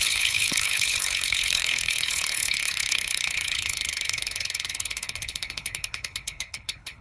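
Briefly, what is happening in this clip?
Cinema VX2 cassette hub freewheeling on a BMX rear wheel.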